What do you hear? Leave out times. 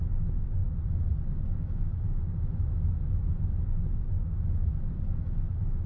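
Car driving along steadily: a constant low rumble of engine and road noise.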